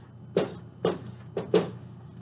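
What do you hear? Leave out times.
Dry-erase marker writing a word on a whiteboard: about nine short, scratchy strokes at uneven intervals.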